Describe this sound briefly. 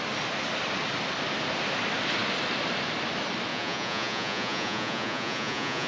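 Steady, even hiss of ocean surf and wind, fading in after a brief silence, with faint short high chirps now and then.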